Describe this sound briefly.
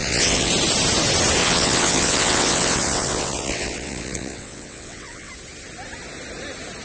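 Ocean waves breaking on a sandy beach.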